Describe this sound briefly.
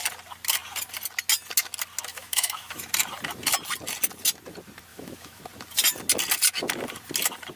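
A combination shear, brake and slip-roll sheet-metal machine being worked by hand. First come scattered sharp metallic clicks and clanks as a thin metal sheet is handled and positioned.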